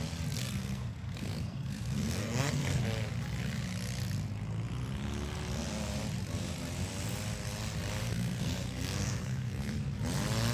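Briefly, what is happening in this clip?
Engines of several compact demolition-derby cars running and revving together, their pitch rising and falling as the drivers accelerate.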